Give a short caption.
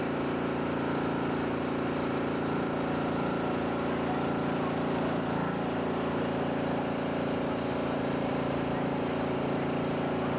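Vehicle engine running at a steady, unchanging pitch.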